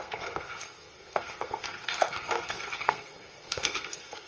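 A dog working at a Nina Ottosson Dog Casino plastic treat puzzle with its nose, making scattered, irregular light plastic clicks and knocks from the pegs and drawers.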